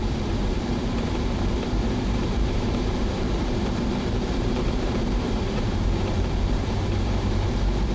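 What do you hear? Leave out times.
Car interior noise while driving: steady engine and tyre-on-road noise, mostly low in pitch and even throughout.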